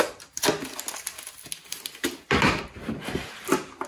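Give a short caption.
Packaging being handled: irregular rustling and light clicks and knocks from a cardboard gift box, crinkly shredded filler and a metal biscuit tin.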